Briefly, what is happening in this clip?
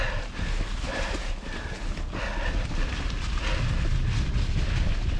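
Wind buffeting the microphone during a mountain bike ride, a steady low rumble.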